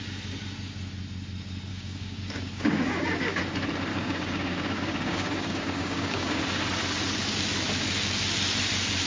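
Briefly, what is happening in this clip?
Farm tractor engine running steadily.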